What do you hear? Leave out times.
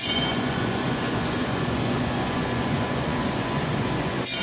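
Hong Kong Light Rail Phase 1 car pulling away from the platform.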